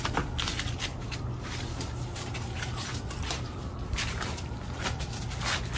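Irregular rustling and crackling as a mini labradoodle puppy tugs and hangs on dry plant stalks and scrambles over fallen leaves.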